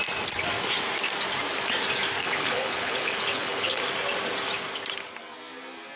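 Rain dripping close by: irregular sharp drop ticks over a steady hiss. It cuts off abruptly about five seconds in, leaving only a faint hum.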